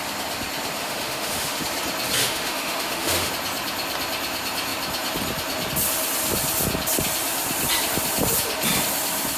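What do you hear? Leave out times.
A steady engine-like machine hum runs throughout.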